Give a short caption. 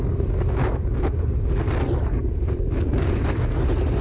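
Heavy wind buffeting the microphone, a loud steady low rumble, broken by frequent short knocks and rattles.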